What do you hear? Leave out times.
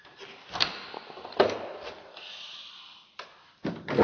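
The rear glass hatch of an ARE truck cap being unlatched and swung open.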